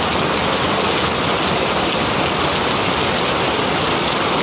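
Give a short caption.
Steady rain falling: an even hiss full of small pattering drops.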